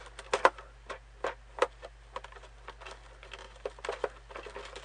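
Scissors snipping through the tape sealing a cardboard box, an irregular run of small sharp clicks and snips.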